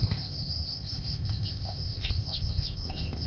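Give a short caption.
Crickets trilling steadily, a constant fast-pulsing high chirr, over a low rumbling background.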